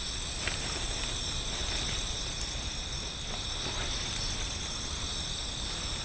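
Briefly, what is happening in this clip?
Night insects in the forest keep up a steady chorus in several high-pitched bands, with scattered light clicks and rustles of something being handled close by.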